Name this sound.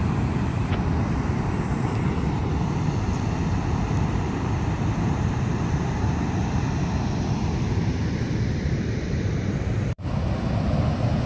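dam spillway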